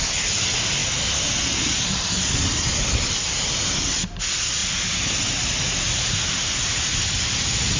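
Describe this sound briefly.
Compressed-air spray gun hissing steadily as it sprays a grey coat onto a van's rocker panels.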